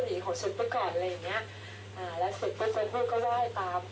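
A woman speaking into a microphone, lecturing in Thai, with a steady low hum underneath.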